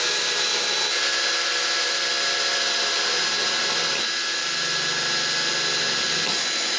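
Cordless drill running steadily as it bores a hole through a car's painted bumper, with a continuous motor whine. Near the end the whine drops in pitch and the drill stops.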